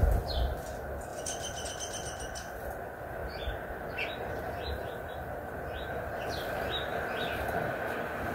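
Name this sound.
songbird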